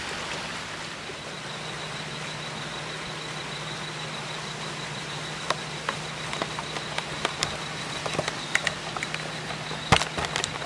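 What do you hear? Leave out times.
Aquarium air pump humming steadily while its air stones bubble in a bucket of water and worm castings, aerating the compost tea, with a few sharp knocks and clicks of handling.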